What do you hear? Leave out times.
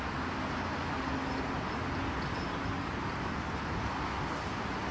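Steady low rumble of motor-vehicle noise, even in level throughout with no clear starts or stops.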